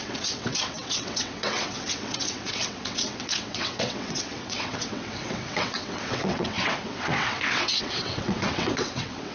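Hands kneading raw chicken mince mixed with onion and spices in a metal bowl: soft, wet squishing and slapping, several small ticks a second, thinning out near the end.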